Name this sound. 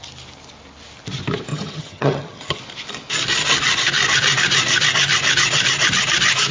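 sandpaper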